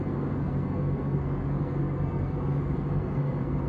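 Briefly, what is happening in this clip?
Steady cabin noise of an Airbus A320neo in flight, heard from a seat beside the wing: the even rush of engines and airflow with a strong low hum that holds unchanged throughout.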